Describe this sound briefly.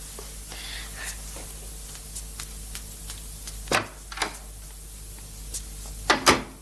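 Household sounds.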